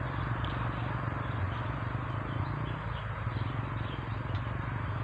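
Insects and birds chirping faintly over a steady low hum.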